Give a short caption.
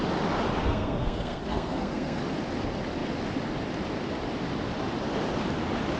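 Ocean surf breaking and washing up a beach, swelling and easing, with wind rumbling on the microphone.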